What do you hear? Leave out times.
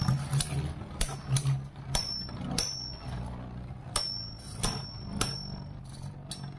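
Two metal Beyblade spinning tops whirring in a plastic stadium, clashing again and again.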